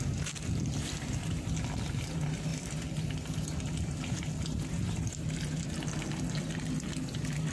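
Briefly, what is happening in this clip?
Steady running water trickling, with a low steady hum beneath it.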